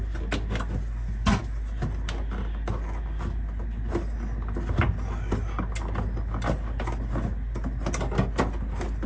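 Clicks and knocks from the crank mechanism of an RV roof vent fan as its lid is wound open by hand. They come scattered and irregular, a few each second.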